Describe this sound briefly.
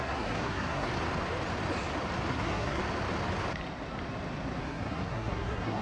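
Fire engines running with a steady engine noise, changing abruptly several times, with short bits of distant voices.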